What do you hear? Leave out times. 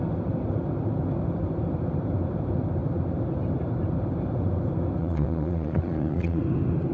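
Steady cabin noise of a WestJet Boeing 737 airliner in cruise flight: the even, deep roar of the engines and airflow over the fuselage.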